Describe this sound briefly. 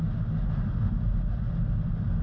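A car driving along at a steady pace, heard from inside the cabin: a constant low engine and tyre rumble that does not change.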